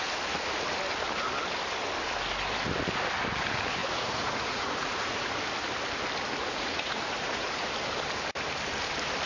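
Steady rushing and splashing of creek water churned up by Jeep tyres driving through a shallow, rocky stream bed, with a momentary dropout about eight and a half seconds in.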